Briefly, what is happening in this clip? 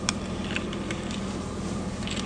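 Light irregular clicks and taps of a Tomica die-cast toy truck and its clear plastic cargo box being handled with fingernails and set down on a table, over a low steady hum.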